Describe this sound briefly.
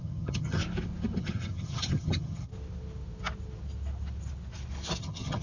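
Scattered clicks and light scrapes of hands fitting and handling crimped spade connectors and wires on a refrigerator compressor control module, over a steady low hum.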